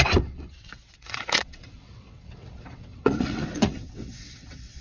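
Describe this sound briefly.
A metal saucepan is handled with a couple of sharp knocks.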